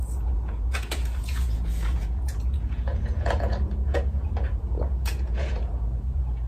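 Sipping a drink through a straw from a foam cup, with scattered sharp mouth clicks and lip smacks over a low steady hum.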